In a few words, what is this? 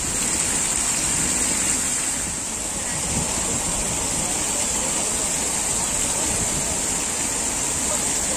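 wind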